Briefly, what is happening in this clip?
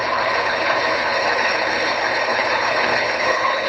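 HO-scale model diesel locomotives, a BNSF GP50 and GP38-2, running with their train: a steady mechanical drone with whining tones.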